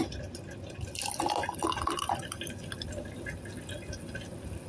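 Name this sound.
liquid pouring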